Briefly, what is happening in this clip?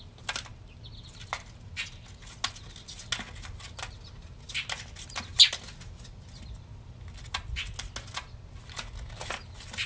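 A mockingbird chick fluttering its wings and scrabbling with its claws against the house siding: a long run of quick, uneven scratches and light taps.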